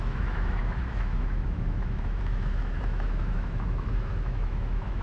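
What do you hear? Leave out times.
Street traffic heard from a car-mounted camera at a standstill: a steady low rumble with wind on the microphone.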